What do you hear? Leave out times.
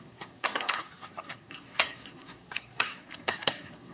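Eating sounds: chewing of rice cake soup and scattered clicks of chopsticks against a ceramic bowl.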